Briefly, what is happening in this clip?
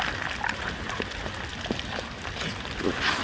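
Light rain falling steadily, with many scattered drops tapping and ticking close by.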